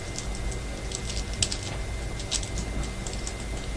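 Clothes iron being pushed over ironing paper on Perler beads: scattered light clicks and paper crinkles at an irregular pace, over a steady low hum.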